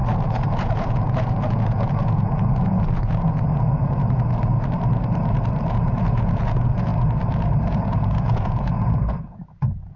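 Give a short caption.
Suzuki GSX-R1000 inline-four engine running on the move.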